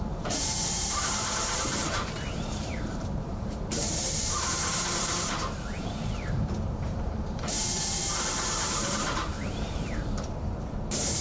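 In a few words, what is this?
paint sprayer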